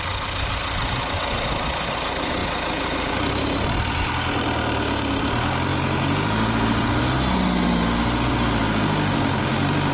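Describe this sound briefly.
Cummins 4BT 3.9-litre turbo diesel four-cylinder running. It is first heard from inside the cab while driving.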